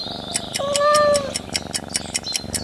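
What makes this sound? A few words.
cat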